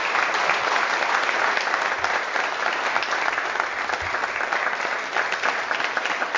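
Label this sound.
applause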